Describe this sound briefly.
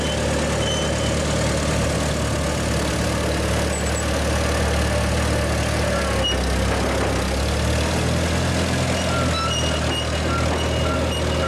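Custom-built McCormick Farmall tractor with three engines running as it is driven.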